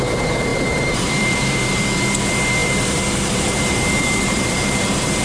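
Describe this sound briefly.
EH-101 Merlin helicopter in flight, heard from the cockpit: steady engine and rotor noise with a deep rumble and a thin, steady high whine, in several spliced stretches.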